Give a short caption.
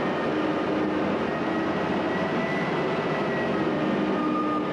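Menck cable-operated crawler excavator working: a steady mechanical din from its diesel engine and rope winches, with high metallic squeals that come and go.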